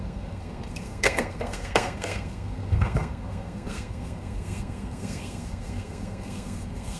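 A few light knocks and clicks, the loudest a dull thump, from a plastic oil bottle being handled and set down on a wooden board. They come between about one and a half and three and a half seconds in, over a low steady hum.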